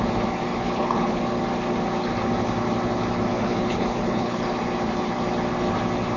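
Steady hum of a Red Sea Max 250 reef aquarium's running equipment (its pumps and cooling fans), with an even low hiss.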